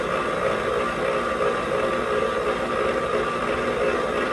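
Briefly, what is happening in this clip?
KitchenAid stand mixer running steadily, its motor whirring as it mixes pumpernickel bagel dough in the steel bowl.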